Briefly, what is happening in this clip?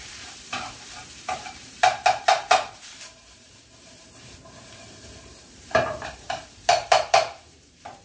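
Fried rice sizzling in a frying pan over a gas flame while a spatula stirs and scrapes through it, the rice being fried a little drier.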